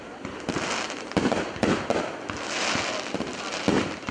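Aerial fireworks going off: several sharp bangs about a second apart, with a crackling fizz of bursting shells around the middle.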